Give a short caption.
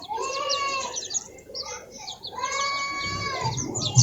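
A flock of young white broiler chickens peeping and calling.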